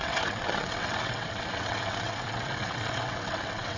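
Bicycle chain being back-pedalled through a clip-on chain cleaner filled with degreasing solvent, its rotating brushes scrubbing the chain: a steady, even running noise.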